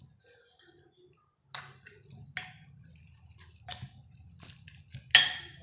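Metal spoon stirring a thick, pasty mix of spiced minced chicken in a glass bowl, clinking against the glass about five times at irregular intervals. The loudest clink comes about five seconds in, over a faint low hum.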